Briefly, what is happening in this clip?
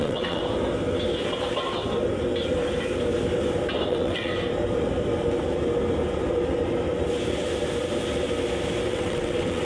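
Vegetables sizzling in hot oil and being stirred and scraped with a metal ladle in a steel wok, over the steady rumble of a gas burner.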